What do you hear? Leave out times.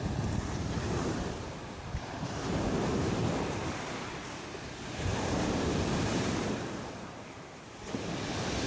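Sea waves breaking on a pebble beach and washing up over the stones.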